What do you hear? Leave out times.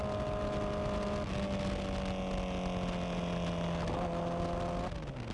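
Kawasaki ZX-10R four-cylinder engine running in first gear, its revs rising and falling slowly with the throttle.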